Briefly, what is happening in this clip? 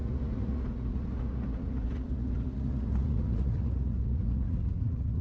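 A BMW E46 330i's 3.0-litre straight-six heard from inside the cabin, held high in the revs around 5,000–5,700 rpm, its pitch dipping and climbing again as the car goes through corners, over a steady low rumble of tyres on wet tarmac.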